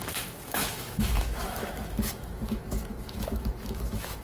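Handling noise from a camera phone being picked up and moved: a sharp knock just under half a second in, then low rumbling and scattered light knocks and taps as it is carried.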